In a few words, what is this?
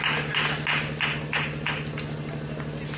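clapping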